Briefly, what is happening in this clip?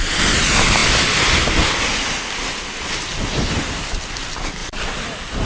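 Wind buffeting the microphone in gusts.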